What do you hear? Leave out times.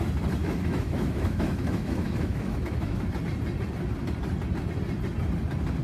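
Empty open-top coal hopper cars rolling past on steel wheels: a steady, loud rumble of wheels on rail, with clicking as the wheels cross rail joints.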